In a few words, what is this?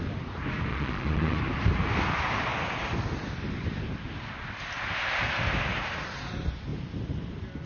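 road traffic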